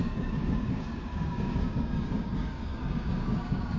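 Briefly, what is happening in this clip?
London Underground S7 Stock District line train pulling into the platform and braking to a stop, its motor whine falling in pitch over a steady rumble of wheels on rails.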